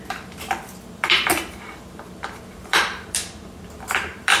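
Frozen ravioli being set down one by one into a glass baking dish: light, irregularly spaced clicks and taps against the glass, about ten over a few seconds.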